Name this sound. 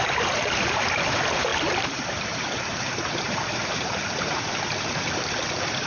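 stream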